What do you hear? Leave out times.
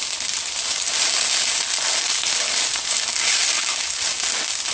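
Battered oyster and chive pancakes frying in hot oil in a pan: a steady sizzle with frequent sharp crackles and pops.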